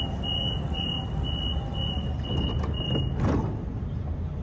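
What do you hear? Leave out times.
Door-closing warning on a double-deck suburban electric train.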